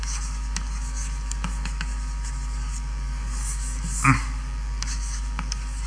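Writing on a board: scattered light taps and a short stretch of scratching over a steady low mains hum. About three and a half seconds in there is a brief vocal sound.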